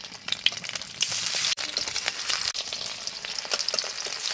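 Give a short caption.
Pieces of steamed egg-and-cabbage cake sizzling as they shallow-fry in mustard oil in a kadai, with a metal spatula scraping and clicking against the pan as pieces are turned, lifted out and added.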